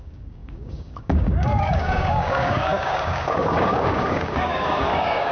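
Bowling ball rolling quietly down the lane, then crashing into the pins about a second in, with the pins clattering. The strike attempt leaves a 7-10 split, and a crowd of many voices reacts loudly over the clatter.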